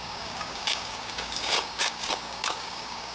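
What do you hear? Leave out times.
Hoes chopping into stony soil.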